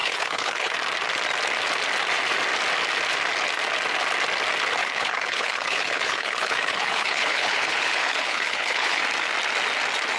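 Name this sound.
rain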